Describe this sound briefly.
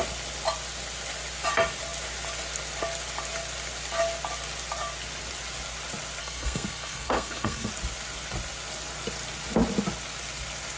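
Food sizzling steadily in a hot pan.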